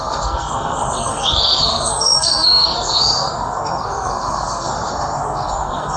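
Birds chirping in short sliding calls, clustered from about a second and a half to three seconds in, over a steady background hiss.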